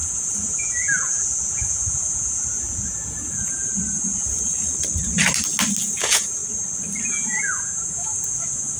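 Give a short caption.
A steady high-pitched drone of insects.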